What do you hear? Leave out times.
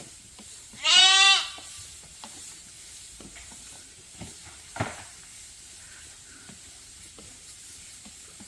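Sheep bleating.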